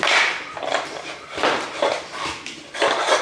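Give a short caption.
Wrapping paper and a cardboard gift box being handled and opened: irregular rustling and crinkling.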